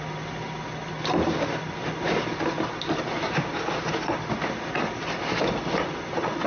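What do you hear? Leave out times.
Cardboard box and moulded pulp packaging being handled as the metal detector's control box and upper shaft are worked free of the insert.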